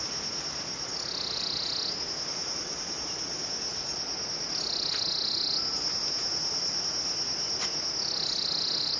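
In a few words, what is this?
insect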